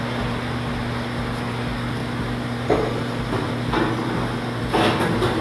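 A steady ventilation hum, with a single sharp knock about halfway through and a short run of knocks and clatter near the end.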